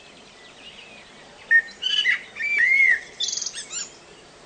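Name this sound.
songbird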